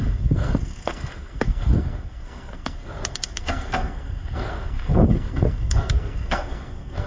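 Mountain bike descending a dirt singletrack: a low rumble of tyres and wind buffeting on the camera's microphone that surges and falls, with frequent sharp clicks and rattles from the bike over bumps.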